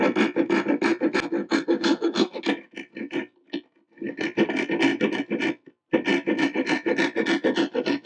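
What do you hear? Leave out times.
Hand saw cutting through a thin wood cabinet wall in runs of quick back-and-forth strokes with short pauses, joining drilled holes into a rectangular cutout.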